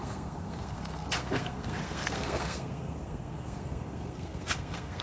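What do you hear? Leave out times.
Steady wind rumble on the microphone, with a few short clicks and brief swishing rustles as a cast net is gathered up by hand at the water's edge.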